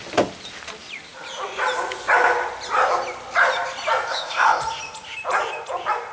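Two sharp clicks, then a faint series of short animal calls repeated about every half second to second before fading out.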